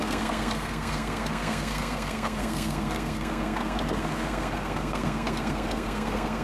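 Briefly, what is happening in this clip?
Wind on the microphone and water noise heard from a small boat on open harbour water, with a low steady hum underneath.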